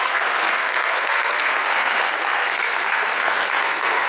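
Audience applauding steadily, dense continuous clapping with a few voices cheering among it.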